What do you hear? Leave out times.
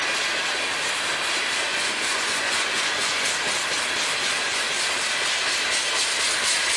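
A freight train's open-top hopper cars rolling past: a steady, continuous wheel-on-rail rumble with a regular clicking of wheels over the rail joints.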